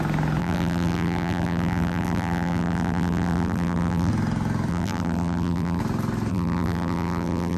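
An engine running steadily at a constant speed, with a low hum that barely changes in pitch.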